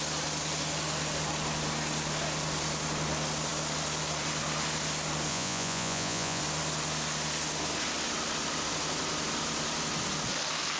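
A fire engine's pump drones steadily under a constant rush of water from hose streams. The drone's pitch changes about eight seconds in and drops lower near the end.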